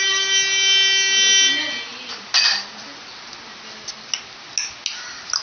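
A steady buzzing tone holds for about two seconds and then stops, followed by one sharp click and several lighter clicks and taps.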